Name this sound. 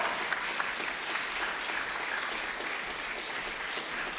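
applause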